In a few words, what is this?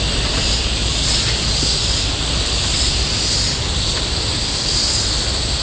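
insects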